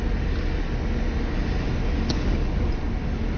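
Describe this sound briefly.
Ashok Leyland sleeper coach at highway speed, heard from inside the driver's cabin: the engine and road noise make a steady low drone with a faint steady whine.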